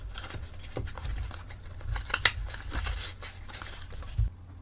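Small cardboard box being opened by hand: cardboard flaps and packaging scraping and rustling, with a run of small clicks, the sharpest about two and a half seconds in. The handling stops about four and a half seconds in.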